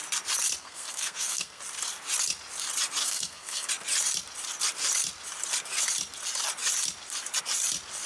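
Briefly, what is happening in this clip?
Pile-driver lantern pole being driven into the ground.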